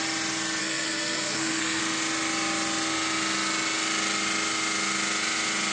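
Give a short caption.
Hydraulic pump of a concrete compression-testing press running steadily, a constant mechanical hum with a regular throb, as it loads a concrete test cube to failure.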